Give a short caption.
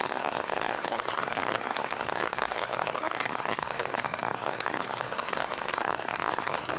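Steady rain falling on the water of a drainage ditch and the grass around it: an even hiss of many small drop impacts that never lets up.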